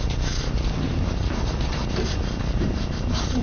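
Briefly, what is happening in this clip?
Graphite from a mechanical pencil scratching across paper in quick, short sketching strokes.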